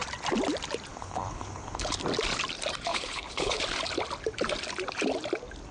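A hooked rainbow trout thrashing at the surface of shallow creek water as a hand reaches in to grab it: a run of irregular splashes and gurgles that stops about a second before the end.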